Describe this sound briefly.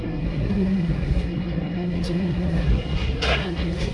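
A Scania K230UB single-deck bus's engine, heard from inside the rear of the bus.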